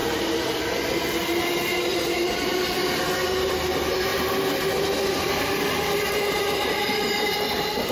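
JR East E231-500 series electric commuter train pulling out past the platform: steady wheel-on-rail running noise with a steady motor whine.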